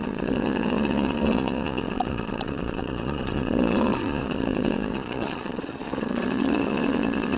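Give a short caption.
Honda CR125's single-cylinder two-stroke engine running at low revs under light throttle, its pitch wavering as the throttle is worked.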